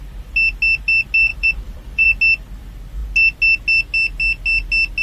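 UNI-T UT256 clamp meter's non-contact voltage detector beeping through its buzzer, short high-pitched beeps about four a second: five, a pause, two more, then a continuous run from about two and a half seconds in. The beeping signals that the meter senses a live conductor.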